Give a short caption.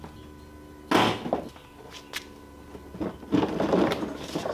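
Plastic front bumper cover of a Nissan 370Z being pulled off the car.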